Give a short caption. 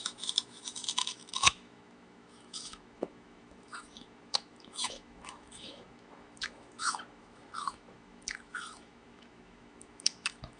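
A person biting into a crisp apple and chewing it close to the microphone.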